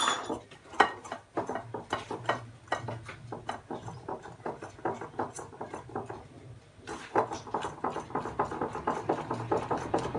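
A whisk clinking and scraping against a ceramic bowl while mixing a creamy egg mixture: one sharp clink at the start, then slow, regular strokes, turning into faster, continuous whisking from about six and a half seconds in.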